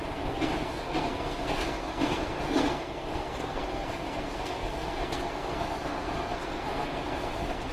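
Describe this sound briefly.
Cab of an ER2 electric multiple unit running along the line: steady running noise of wheels on the rails.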